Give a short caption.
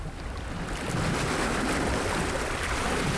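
Small waves washing against a rocky shore.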